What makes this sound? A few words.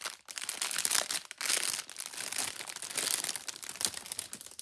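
plastic bag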